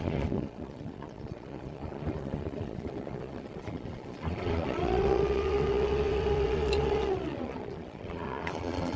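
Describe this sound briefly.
Fishing boat's engine running steadily.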